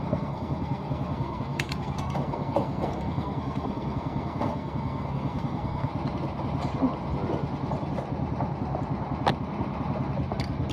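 Go-kart engines running steadily on the track, a dense low drone with a rapid flutter, with a few scattered sharp clicks and knocks.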